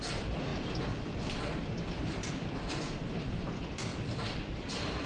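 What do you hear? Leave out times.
Hailstorm.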